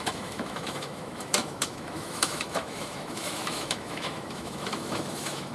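Irregular small clicks and taps from a laptop and a sheet of paper being handled, a few sharper clicks among them, over a low steady background.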